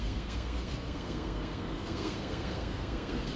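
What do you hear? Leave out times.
Steady low rumble and hiss of city street background noise, with no single sound standing out.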